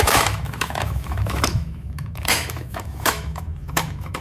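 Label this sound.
plastic packaging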